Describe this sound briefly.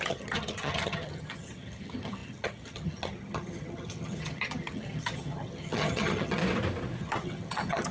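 Room noise in a small club between tunes.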